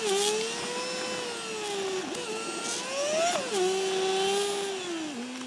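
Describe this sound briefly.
Car engine recorded inside the cabin and played back sped up, so it sounds high and racy. The pitch climbs under acceleration and drops sharply at each gear change, several times over, and falls away as the car slows between bursts.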